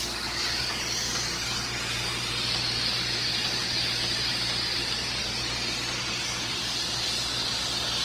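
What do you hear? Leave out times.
Bobst Mistral 110 folder-gluer running.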